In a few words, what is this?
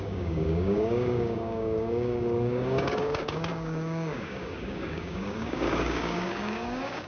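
car engine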